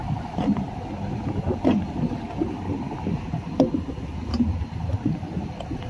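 Small waves lapping and sloshing around the posts of a wooden jetty, with wind on the microphone and a couple of light knocks, about one and a half and three and a half seconds in.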